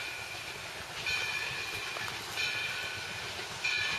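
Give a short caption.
Steam locomotive approaching.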